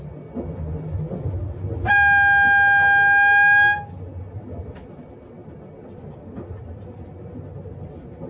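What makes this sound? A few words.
train horn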